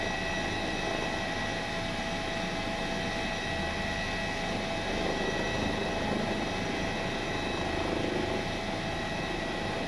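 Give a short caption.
Airbus H145 twin-turbine helicopter running at flight power, heard from inside the cockpit as it moves slowly just above the ground.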